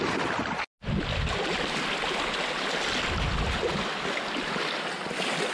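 Choppy lake water lapping against a rocky shore in the wind, with wind buffeting the microphone as a low rumble at first. The sound drops out for an instant about a second in, then the water carries on with occasional low gusts.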